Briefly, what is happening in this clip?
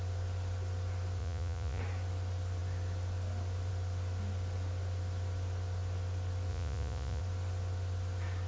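Steady low electrical hum with several fainter steady higher tones over it, and a few faint knocks now and then.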